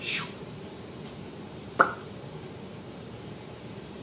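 A plastic cup set down on a plastic tabletop with one sharp click about halfway through, over a steady low background hum. A brief soft rustle of the cups comes just before.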